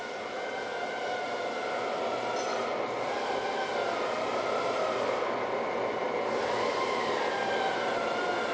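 Cincinnati Gilbert Model J CNC horizontal boring mill running: a steady mechanical whine with several wavering tones over a rumble, slowly getting a little louder.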